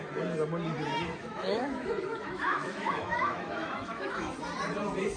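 Background chatter: several voices talking over one another in a room, none standing out clearly.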